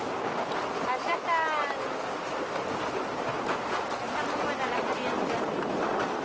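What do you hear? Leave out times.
Broken sea ice crunching and scraping against the hull of a moving tour boat, a dense, continuous clatter.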